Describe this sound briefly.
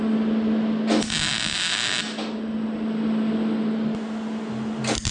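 MIG welder tack-welding steel frame tubing.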